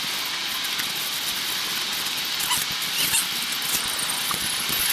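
Jackfruit flesh being pulled apart by hand: small crackles and soft tearing of the sticky, fibrous pulp over a steady hiss.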